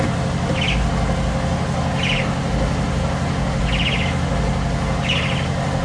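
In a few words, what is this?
bird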